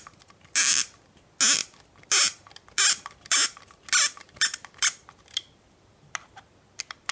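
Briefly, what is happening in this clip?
A precision screwdriver turning out a tight, tiny screw from the burr housing of a Comandante hand coffee grinder, squeaking sharply with each twist.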